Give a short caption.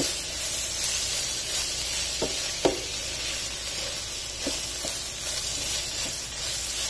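Beef mince and peas sizzling in a frying pan while a wooden spatula stirs them through, with a few short taps of the spatula against the pan. A spoonful of flour has just been mixed in.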